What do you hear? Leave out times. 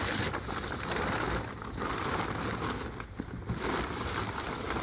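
A fabric snowmobile cover rustling and crinkling unevenly as it is tugged and bunched off the sled.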